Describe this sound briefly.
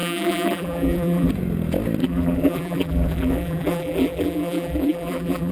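2011 Kawasaki KX250F's four-stroke single-cylinder engine revving up and falling back over and over as the rider works the throttle and gears along the track, heard from the rider's helmet.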